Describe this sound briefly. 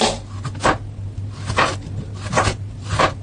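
Chef's knife chopping carrots on a wooden cutting board.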